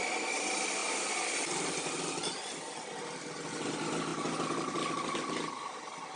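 Abrasive chop saw with its motor whining at speed as the cut-off wheel grinds through steel square tubing, a harsh hiss lasting about two seconds. After that the blade is raised and the whine runs on, its pitch slowly dropping.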